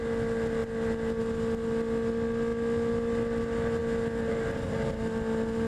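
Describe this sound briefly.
Honda Hornet's inline-four engine cruising at a steady highway pitch, heard from the rider's helmet, with wind rushing over the helmet-mounted camera.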